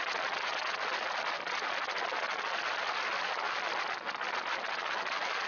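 Ultralight floatplane in flight: a steady rush of air streaming past the microphone, blended with the engine and pusher propeller, with no distinct tone.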